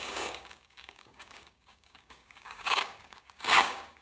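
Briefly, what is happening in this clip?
Masking tape being pulled off the roll in ripping strips and pressed around an aluminium-foil-covered form, the foil crinkling under the hands.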